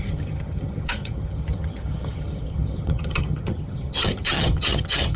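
Cordless impact driver run in about five short trigger bursts, tightening a screw terminal in a breaker panel. A single sharp click comes about a second in.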